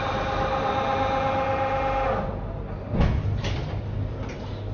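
Factory machinery on an electric-drive assembly line. A steady pitched whine lasts about two and a half seconds and stops, then a clunk comes about two and a half seconds in, followed by a few lighter knocks, over a steady low machine hum.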